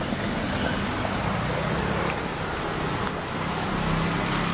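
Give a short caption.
Road traffic noise: a steady wash of passing cars on a city street.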